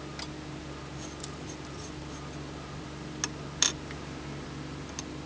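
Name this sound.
jeweller's saw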